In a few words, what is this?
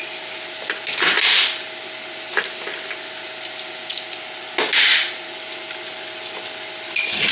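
ratchet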